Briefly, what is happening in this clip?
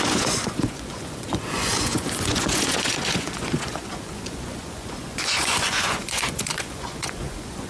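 Paper and cellophane gift packaging rustling and crinkling as it is handled, in several short bursts, with a few light ticks between them.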